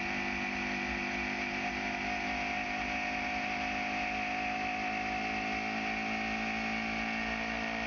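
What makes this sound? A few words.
race car engine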